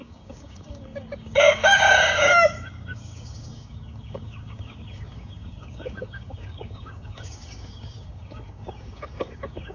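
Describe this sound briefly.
Young chickens clucking and pecking at grain in a plastic feed jug.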